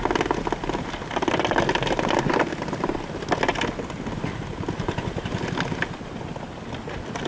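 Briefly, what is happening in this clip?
Irregular bursts of rattling and scraping as a skipjack tuna is hauled aboard by handline and handled in a small boat.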